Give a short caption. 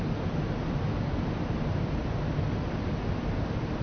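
Steady rushing rumble of a c2c Class 357 Electrostar electric multiple unit drawing slowly into the platform, with no distinct clicks or squeals.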